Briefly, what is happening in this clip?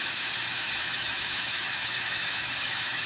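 Turbo-style brazing torch flame hissing steadily as it is held on a copper-to-steel joint. The joint is glowing red but has not yet reached the melting point of the nickel-silver brazing rod.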